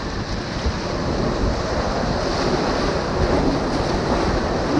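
Whitewater of a river rapid rushing around an inflatable raft, a steady noisy rush with wind buffeting the microphone.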